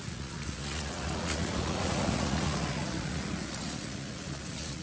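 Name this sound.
vehicle engine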